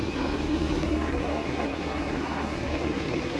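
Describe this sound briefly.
ATV engine running steadily under way, its pitch easing down a little a few times and coming back up as the throttle changes.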